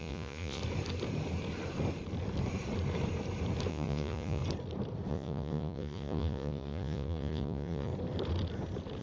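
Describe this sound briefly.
Wind rushing over an action camera's microphone as a mountain bike rides fast along a dry dirt singletrack, mixed with tyre noise on the dirt and scattered clicks and rattles as the bike goes over bumps.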